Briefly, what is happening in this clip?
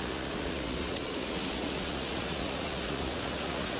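Steady rushing of water pouring over a dam spillway, an even, unbroken roar of falling water.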